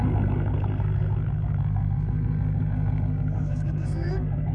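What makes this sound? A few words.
car engine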